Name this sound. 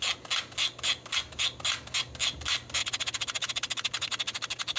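camera thumbwheel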